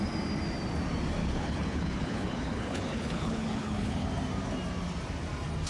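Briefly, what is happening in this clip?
Interior of a city transit bus under way: steady engine and road rumble.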